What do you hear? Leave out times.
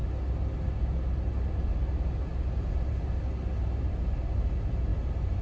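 Car interior road noise while driving: a steady low rumble of engine and tyres heard inside the cabin.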